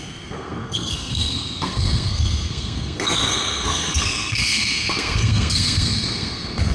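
Athletic shoes squeaking sharply on the court floor again and again as badminton doubles players move in a rally, with thudding footsteps and the sharp taps of rackets hitting a nylon shuttlecock.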